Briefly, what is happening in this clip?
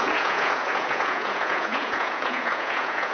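Audience applauding: dense, steady clapping from a seated crowd that breaks out suddenly and keeps going.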